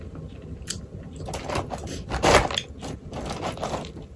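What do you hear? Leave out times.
Close-up chewing and mouth sounds of someone eating pork ribs, with a black plastic knife and fork clicking and scraping against a plastic takeout tray.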